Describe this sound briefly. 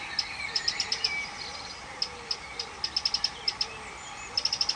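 Songbirds singing.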